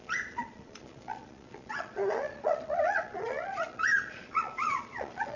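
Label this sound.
puppy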